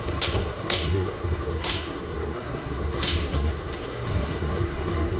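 A chain-pull frame straightener tensioning a crash-damaged Lancia Delta Integrale's frame: a few sharp, irregular metallic clicks, about four in the first three and a half seconds, over a steady low hum.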